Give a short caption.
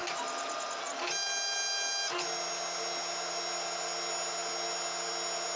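FDM 3D printer (Protomaker Black Sprint) running: its stepper motors whine in changing pitches as the print head moves.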